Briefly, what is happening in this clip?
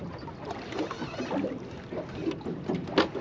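Choppy water lapping and slapping against a small boat's hull, with scattered sharp knocks and clicks.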